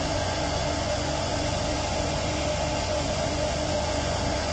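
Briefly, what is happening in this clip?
CNC router spindle running steadily as its fine carving bit cuts a relief pattern into a wooden panel.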